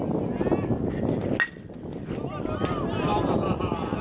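A metal baseball bat hits a pitched ball about one and a half seconds in: a single sharp ping with a short ring. Spectators' voices can be heard around it.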